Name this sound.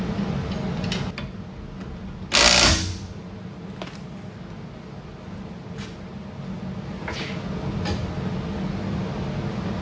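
impact wrench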